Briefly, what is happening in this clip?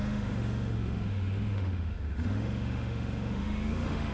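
ATV engine running under way, its pitch rising and falling as the throttle opens and closes.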